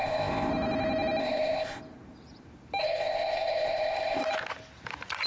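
Telephone ringing twice, each ring lasting just under two seconds with a short pause between, followed by a few light clicks near the end.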